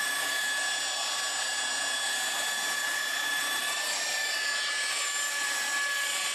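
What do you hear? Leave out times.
Electric rotary polisher with a foam buffing pad running at low speed over car paint, a steady motor whine.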